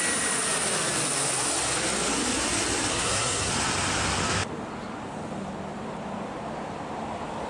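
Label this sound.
turboprop aircraft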